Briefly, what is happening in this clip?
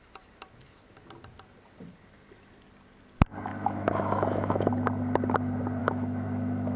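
An aquarium pump's steady low mains hum, heard through the water by a submerged camera.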